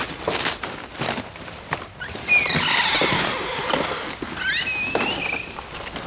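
Footsteps and knocks, then a squeaky door creaking as it is opened, and creaking again about two seconds later as it is pulled shut.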